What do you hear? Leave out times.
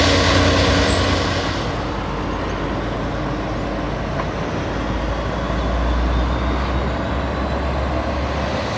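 Diesel engines of a Jordan spreader, powered by a Detroit Diesel, and the Canadian Pacific SD30C-ECO locomotive pushing it, running steadily as the spreader plows dirt along the track. The sound grows louder as the machine comes close.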